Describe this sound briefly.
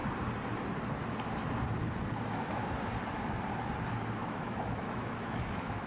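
Steady low rumble of vehicle engines and traffic noise, with no sharp events standing out.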